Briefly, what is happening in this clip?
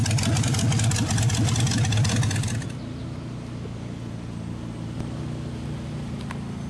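Cars driving slowly past.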